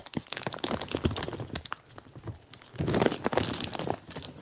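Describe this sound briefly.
Dense, irregular crinkling and crackling close to the microphone, the sound of material rubbing against the camera.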